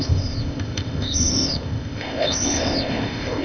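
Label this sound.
gull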